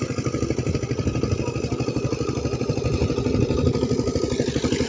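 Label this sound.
engine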